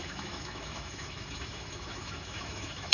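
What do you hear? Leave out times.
Steady rush of running water.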